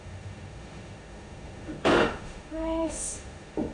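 A single sharp knock about halfway through, a plastic highlighter marker struck by the swinging apple and hitting the tabletop. It is followed by a short hummed vocal sound and a faint click near the end.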